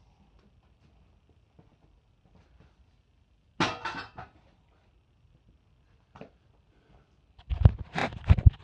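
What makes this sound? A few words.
knocks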